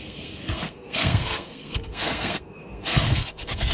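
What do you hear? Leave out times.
Gas-station vacuum hose sucking over car carpet and trim.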